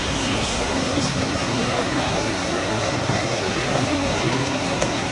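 A car engine running steadily under a constant outdoor background noise, with faint voices in the background.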